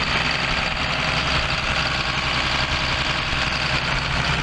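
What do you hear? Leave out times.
John Deere 7800 tractor's six-cylinder diesel engine (John Deere 6076) running steadily at idle.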